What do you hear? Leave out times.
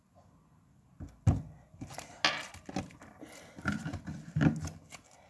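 Hands handling a jar of white slime.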